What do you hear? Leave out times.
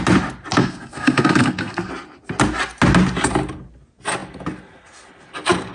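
Silicone bubbles on a hard-shell plastic flower pop-it fidget spinner being pressed with the fingers.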